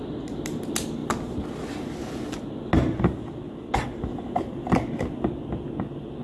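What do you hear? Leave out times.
A water bottle being handled and its cap opened.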